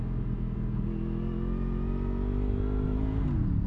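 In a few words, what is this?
motorcycle engine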